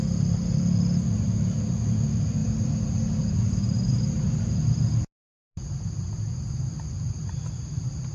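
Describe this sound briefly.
Steady, high-pitched drone of insects over a low rumble.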